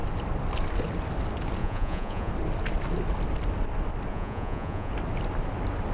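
Wind buffeting the microphone over open water: a steady low rumble, with scattered small ticks of water lapping.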